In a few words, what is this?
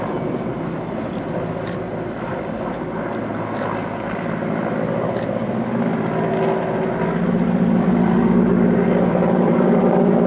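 helicopter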